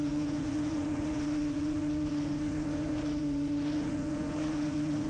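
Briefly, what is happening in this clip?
RC model airplane's engine and propeller heard from the plane's onboard camera, running at a steady pitch with wind rushing past.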